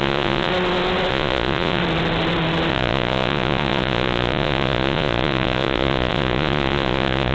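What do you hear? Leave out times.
Small engine of a radio-controlled car running hard as it drives.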